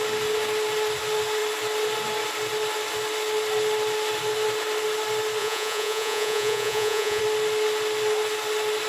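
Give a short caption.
A motor running steadily, a constant whir with a strong, even hum.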